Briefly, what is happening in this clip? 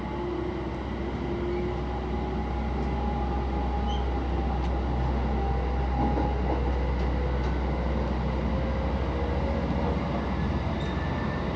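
Electric train pulling away from a station, heard from inside the carriage: motor whine slowly rising in pitch over the steady rumble of wheels on rail, growing gradually louder as it gathers speed.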